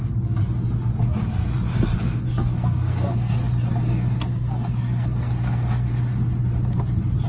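A steady low hum, with faint scattered clicks and light rustling over it.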